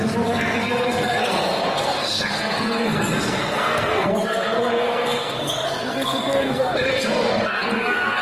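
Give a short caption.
Basketball bouncing on a gym floor during play, under a steady hubbub of voices from players and spectators, echoing in a large hall.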